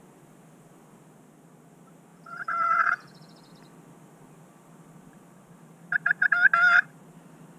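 Knight & Hale Stranglehold slate turkey call worked with a wooden striker, imitating a turkey: one short call about two and a half seconds in, then a quick run of about six yelps near seven seconds.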